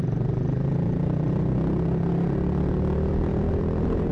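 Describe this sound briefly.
Motorcycle engine running steadily under way, its note drifting slightly up and down.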